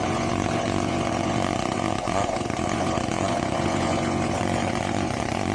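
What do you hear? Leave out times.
Two-stroke petrol chainsaw under load, ripping lengthwise along a log.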